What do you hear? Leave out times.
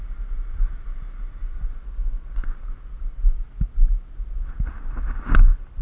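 Wind buffeting the GoPro's microphone in a steady low rumble, with sharp pops of a tennis ball struck by rackets and bouncing on the hard court.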